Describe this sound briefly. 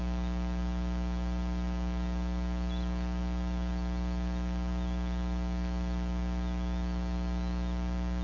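Steady electrical mains hum in the camera's audio feed: a constant low drone with a long ladder of even overtones. Faint, high wavering sounds come and go above it.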